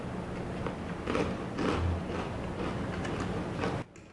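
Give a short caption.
A person eating thick lomi egg noodles close to the microphone: irregular slurping and chewing mouth sounds.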